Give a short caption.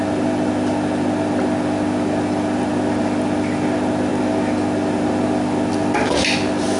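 Steady hum of a running appliance, made of a few even tones.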